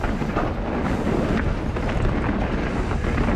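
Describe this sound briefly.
Mountain bike riding fast down a rough trail: wind buffets the microphone and the tyres rumble over stones, with frequent knocks as the bike jolts.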